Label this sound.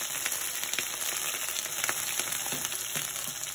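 frying food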